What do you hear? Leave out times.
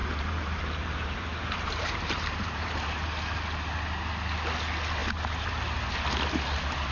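Shallow creek water sloshing and splashing as people wade and scoop for fish, with scattered short splashes over a steady low hum.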